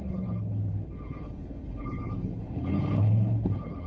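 Vehicle engine running, its revs rising about three seconds in, with a reversing alarm beeping about once a second over it.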